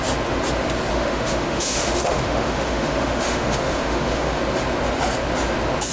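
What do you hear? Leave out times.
Black Sharpie marker drawing on paper: faint, scratchy strokes.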